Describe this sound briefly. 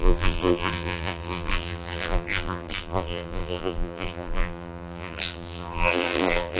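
Close-miked eating sounds of braised pork being bitten and chewed.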